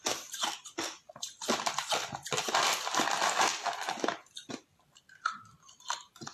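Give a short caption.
Hard clear ice being bitten and chewed, a rapid run of sharp cracking crunches with a couple of short pauses.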